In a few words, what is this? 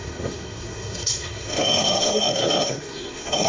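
lathe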